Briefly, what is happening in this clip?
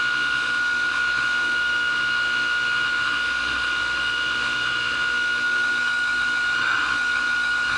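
G0704 benchtop milling machine converted to CNC, running a program.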